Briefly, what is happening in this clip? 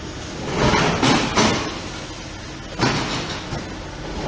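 QT6-15 automatic concrete block-making machine cycling: a few metal clanks.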